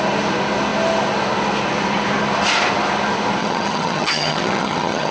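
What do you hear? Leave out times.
Steady hum of slurry-processing plant machinery, with a constant low tone.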